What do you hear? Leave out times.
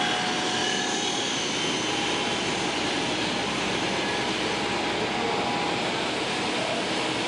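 LIBA tricot warp knitting machine running at production speed: a loud, steady mechanical din.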